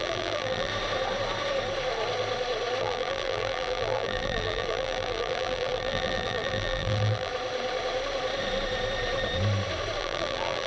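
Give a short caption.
Steady mechanical hum heard underwater in a large pool, with a wavering mid-pitched tone over a constant noise. Three brief low rumbles come through.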